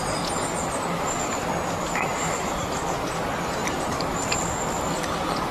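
Insects trilling in the grass, a thin high-pitched buzz that stops and starts, over faint outdoor background noise; a single soft click about one and a half seconds in.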